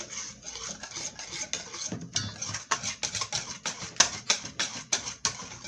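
Wire whisk beating a creamy coleslaw dressing in a stainless steel mixing bowl, its wires clicking against the metal sides in a quick rhythm of about four strokes a second that grows more distinct about one and a half seconds in.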